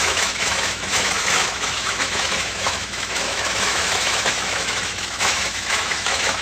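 Aluminium foil crinkling and rustling with irregular crackles as it is folded by hand around a pork loin.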